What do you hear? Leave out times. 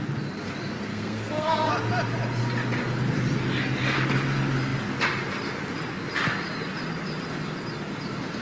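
Outdoor football game: distant players shouting and calling to each other across the pitch, with a few sharp thuds of the ball being kicked.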